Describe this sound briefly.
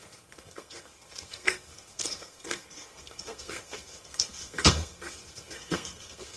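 Shih Poo puppies nursing from their mother: faint, irregular little clicks and smacks of suckling and shuffling.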